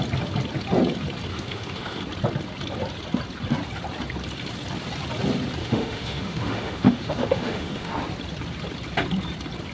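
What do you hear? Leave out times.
Water trickling steadily from a hose into a steel basin.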